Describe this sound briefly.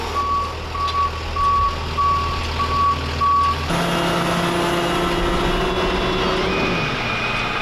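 Heavy trucks manoeuvring: a deep diesel rumble from a moving tractor-trailer.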